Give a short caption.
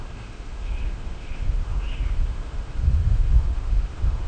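Birds singing in short repeated chirping phrases.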